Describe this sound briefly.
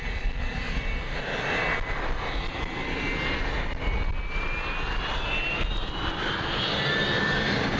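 Twin turbofan engines of a business jet, run up for takeoff.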